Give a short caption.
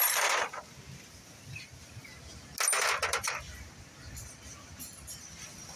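Steel car parts and tools clattering against each other and a concrete floor during a front wheel hub removal.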